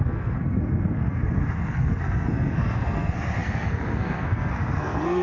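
Steady roadside traffic noise from the highway, a continuous low rumble without a break. About five seconds in, a short rising tone sounds over it.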